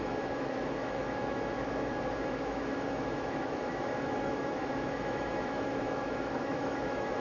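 Steady fan-like whir and electrical hum with a few faint steady tones, unchanging throughout, with no distinct clicks or knocks.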